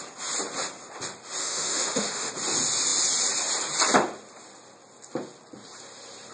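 A heavy PC tower case being pulled out of its tight cardboard box: sustained rubbing and scraping of packaging against cardboard, loudest about three and a half seconds in, then a couple of light knocks.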